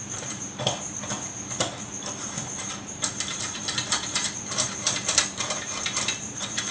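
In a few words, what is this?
baking pan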